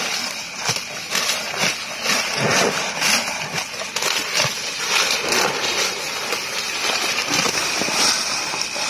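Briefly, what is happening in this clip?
Water buffalo grazing close up, tearing and chewing tall grass.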